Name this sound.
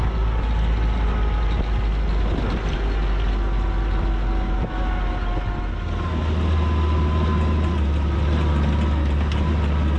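jeep engine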